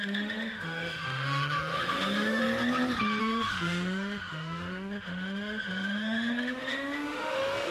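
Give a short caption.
BMW E36 doing a burnout and donuts.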